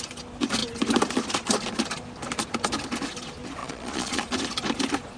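Dense, irregular clicking and rustling from hands handling things in a plastic basin, stopping a little after four and a half seconds in.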